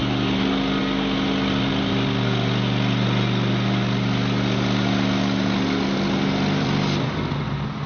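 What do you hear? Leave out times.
Portable bandsawmill's gasoline engine running at a steady speed.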